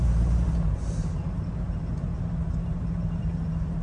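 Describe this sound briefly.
1975 AM General DJ-5D postal Jeep's engine running steadily as it is driven down a hill, heard from inside the cab.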